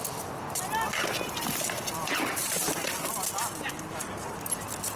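Armoured sword-and-shield sparring: irregular sharp knocks and clanks of sword blows landing on shields and armour, with short voices now and then.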